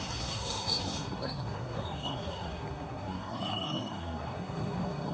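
Busy city-junction traffic: a steady rumble of motorcycle and car engines with people's voices in the background, and a brief high-pitched squeal about half a second in.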